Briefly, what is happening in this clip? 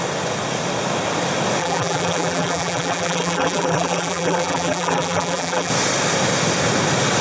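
Pacific Ocean surf breaking over shoreline rocks: a continuous rush of waves and washing foam that swells and eases slowly as the waves come in.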